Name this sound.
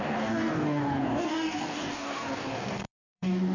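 race car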